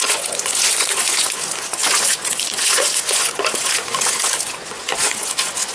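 Irregular rustling, scraping and crackling close to the microphone, from clothing, hands and the camera brushing against cave rock and grit on the move, with a few sharper clicks about three seconds in.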